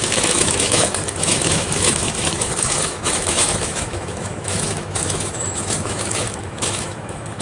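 Clear plastic packaging crinkling and rustling as bagged craft supplies, a stack of pink craft sheets among them, are picked up and moved by hand. The rustles are irregular, with a quieter spell about six seconds in before they pick up again.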